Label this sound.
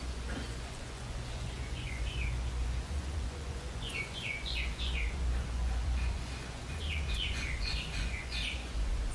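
bird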